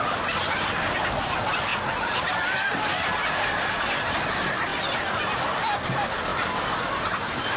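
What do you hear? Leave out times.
A huge flock of chickens clucking all at once in a dense, continuous chatter, with a few longer drawn-out calls standing out.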